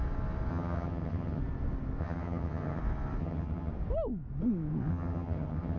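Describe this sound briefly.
Yamaha R15 V3's single-cylinder engine running at cruising speed with heavy wind rush over the helmet-mounted microphone.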